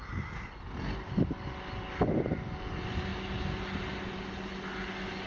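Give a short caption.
Freight wagons of a sand train running away along the track, a steady rumble, with gusts of wind buffeting the microphone.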